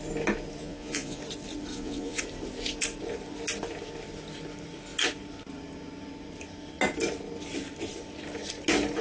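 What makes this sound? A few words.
metal bowl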